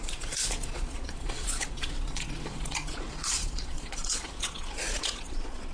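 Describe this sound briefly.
Close-up eating sounds of two people chewing and biting rice and chicken eaten by hand, with many small sharp mouth clicks and smacks and some crunching.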